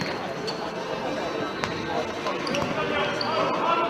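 Futsal ball being kicked and bouncing on a hard sports-hall floor, with a sharp kick about one and a half seconds in, sneakers briefly squeaking on the court, and players and spectators shouting and talking in the echoing hall.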